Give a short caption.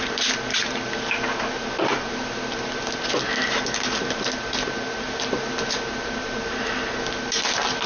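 Hands kneading and pulling a sticky slime full of soft spongy beads on a countertop: faint, scattered squishes and sticky clicks, with a few sharper clicks along the way.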